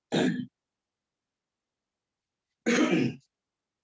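A man clearing his throat twice: a short clear-out just after the start, then a louder, longer one about three seconds in.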